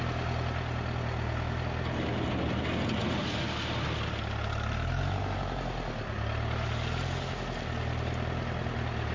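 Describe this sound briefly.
International B-275 tractor's diesel engine running under load.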